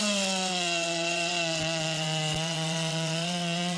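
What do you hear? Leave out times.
Modified Dolmar 7910 two-stroke chainsaw, ignition timing advanced 5°, at full throttle cutting through a large log.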